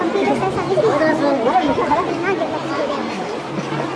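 Chatter of passers-by in a crowded street, several voices talking at once, loudest in the middle.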